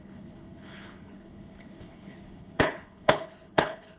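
Four sharp knocks about half a second apart, starting past the middle: a wooden hammer handle striking a connecting rod to drive a piston out of its cylinder in a Ford 460 big-block V8.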